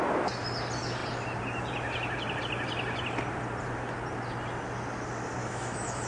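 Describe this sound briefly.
Outdoor ambience.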